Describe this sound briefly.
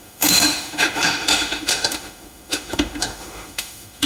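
Small metal clicks and clinks of a Mossberg 535 pump shotgun's elevator (shell lifter) being fitted into the steel receiver by hand.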